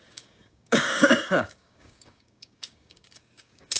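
A short wordless vocal sound from a person about a second in, like a groan or cough, followed by a few sharp, isolated clicks.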